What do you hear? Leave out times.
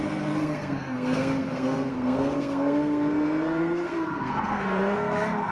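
A drift car's engine revving high and held near the limiter.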